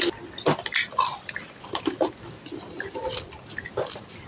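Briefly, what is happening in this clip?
Chewing and crunching of fried samosas, with scattered irregular crackles as the crisp pastry is broken apart by hand.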